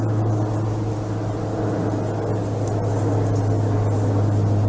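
A steady low hum with a faint hiss over it.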